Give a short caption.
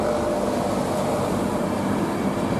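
Mark 4 passenger coaches of an electric InterCity 225 train rolling past, a steady rumble of wheels on rail with a faint hum, easing slightly as the train draws away.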